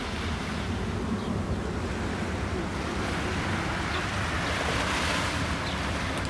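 Small waves washing onto a sandy shore with wind on the microphone, a steady rushing that swells briefly about four and a half seconds in. A short burst of rapid, high ticking comes near the end.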